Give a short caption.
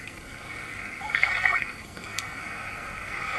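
Roffie N600 white noise machine playing its built-in nature sound presets through its small speaker.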